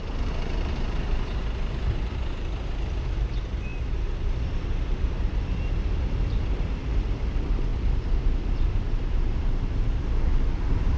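Steady low road noise of a car driving along town streets, mostly tyre and engine rumble, coming in just after a brief silence at the start.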